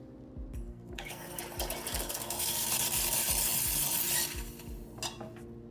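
Gaggia Classic Pro steam wand being purged into an empty stainless steel pitcher, clearing out leftover condensation. A loud hiss of steam starts about half a second in, grows louder, then cuts off about four seconds later.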